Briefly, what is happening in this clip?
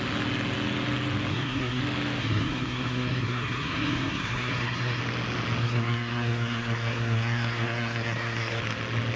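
Oliver Super 77 pulling tractor's engine running hard against a weight-transfer sled.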